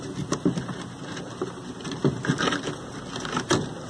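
Small clicks, taps and rustles of a circuit board, its metal bracket and wiring harness being handled and worked loose from a TV chassis, with two sharper knocks, a little past two seconds in and near the end.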